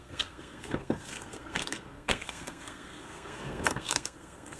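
Hands handling a plastic bucket while working transfer tape off adhesive vinyl and rubbing it down: irregular small clicks and taps with soft rubbing and crackling between them.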